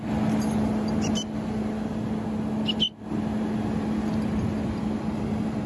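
Fire engine running steadily with a constant low hum. A short bird squawk right at the start, and two brief high chirps about a second and a half and three seconds in.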